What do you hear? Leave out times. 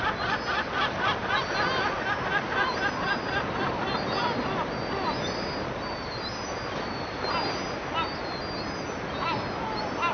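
Gulls calling.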